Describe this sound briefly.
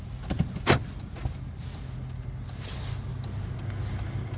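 Inside a moving Hyundai car: a steady low engine and road hum.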